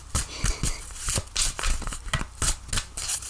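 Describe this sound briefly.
A deck of oracle cards being shuffled by hand.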